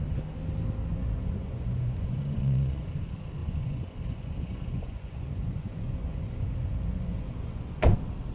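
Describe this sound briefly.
Low, uneven rumble of a car rolling slowly with its engine running, heard from inside the cabin.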